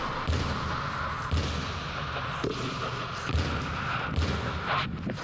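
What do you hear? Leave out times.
Basketball bouncing on a hardwood gym floor in a run of dribbles, each bounce a sharp knock that echoes in the hall.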